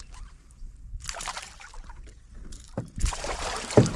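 A hooked northern pike thrashing and splashing at the surface right beside a canoe while it is being netted. The splashing comes in two spells, about a second in and again near the end, with two sharp knocks toward the end.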